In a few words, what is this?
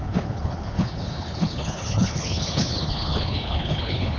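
bird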